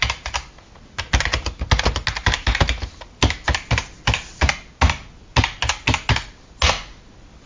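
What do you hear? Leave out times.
Irregular runs of light, quick clicks and taps, with a few sharper single clicks standing out.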